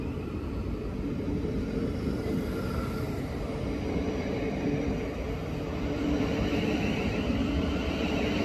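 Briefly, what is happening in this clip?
South Western Railway electric suburban train pulling out of the platform.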